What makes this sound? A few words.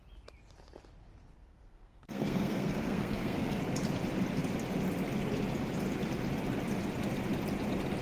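running water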